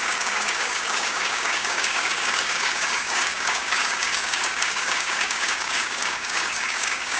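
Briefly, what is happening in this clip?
Large crowd applauding steadily.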